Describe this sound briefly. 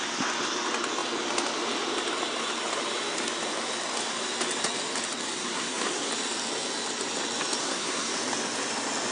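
Bachmann HO-scale 4-4-0 'The General' model steam locomotive running around a track oval at speed: a steady buzzy whir of its small three-pole motor and gears, with wheels running on the rails.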